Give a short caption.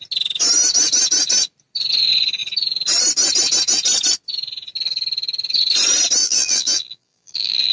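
Female prinia (perenjak) calls played as a bird-trapping lure.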